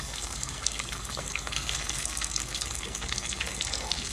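Battered speckled trout fillets frying in hot oil in a cast-iron pot, a steady crackling sizzle, over a low steady hum.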